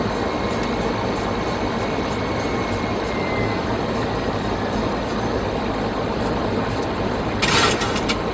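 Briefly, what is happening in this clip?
Steady jet airliner flight-deck noise on approach: airflow and engines running, with a faint high whine that slowly drifts down in pitch.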